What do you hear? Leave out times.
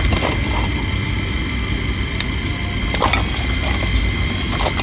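Remote-controlled model Caterpillar 349 excavator working its bucket through loose shale: small gear motors whirring with a faint steady whine, and scattered clicks of shale chips against the bucket.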